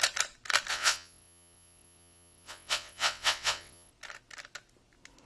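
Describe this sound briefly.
Alpha V 3x3 speedcube being turned fast.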